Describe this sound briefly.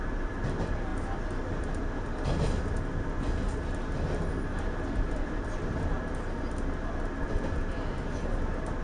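JR Central 117 series electric train running at speed, heard from the cab: a steady rumble of wheels on rail with a thin steady high whine and an occasional sharp click from a rail joint.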